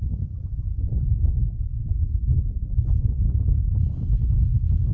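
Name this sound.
wind noise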